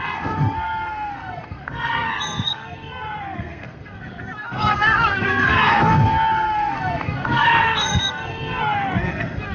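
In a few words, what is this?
shouting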